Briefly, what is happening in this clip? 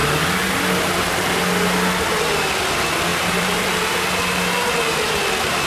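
Polaris Indy 488 fan-cooled two-stroke snowmobile engine running steadily near idle.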